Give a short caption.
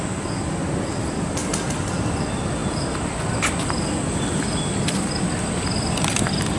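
Insects chirping.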